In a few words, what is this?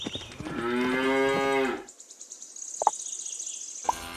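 cow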